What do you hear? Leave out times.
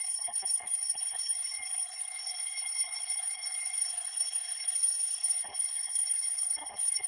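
IKEA DEKAD twin-bell alarm clock ringing: its hammer rattles continuously against the two metal bells in a loud, steady, high ring.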